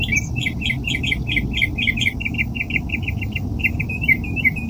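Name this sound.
songbird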